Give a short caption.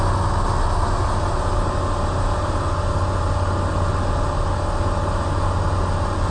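Single-engine light airplane's piston engine and propeller running steadily at climb power, heard from inside the cockpit as a constant low drone.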